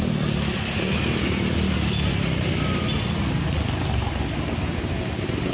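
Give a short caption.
Road traffic.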